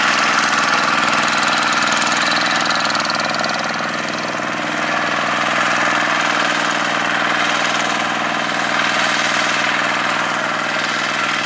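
Single-cylinder diesel engine of a two-wheel walking tractor running steadily under load as its cage wheels work through paddy mud, easing slightly about four and a half seconds in and picking up again.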